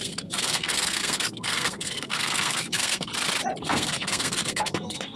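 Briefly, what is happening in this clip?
A hand scrub brush scrubbed back and forth over wet, soapy rubber sandals.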